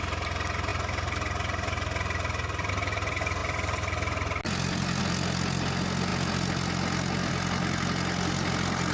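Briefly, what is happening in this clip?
Tractor engine sound running steadily.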